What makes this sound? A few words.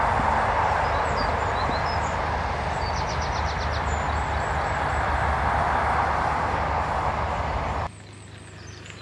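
rushing noise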